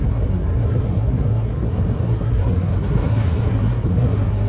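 Cabin noise of an Embraer E190 rolling on the ground: a steady hum from its GE CF34 turbofan engines over a deep, even rumble, with a little more hiss about two and a half seconds in.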